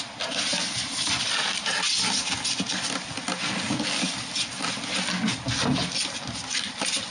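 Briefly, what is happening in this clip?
Ferrets and a kitten scuffling in and around a cardboard box.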